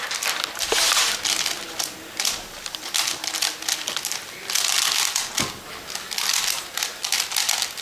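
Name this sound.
Rubik's cube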